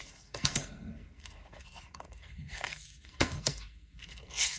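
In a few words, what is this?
cards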